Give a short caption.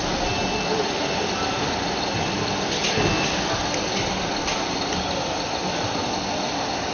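Steady engine hum of radio-controlled model fire trucks idling, over the background murmur of a busy exhibition hall.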